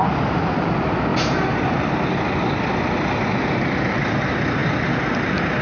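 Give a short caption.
Loud, steady city traffic noise.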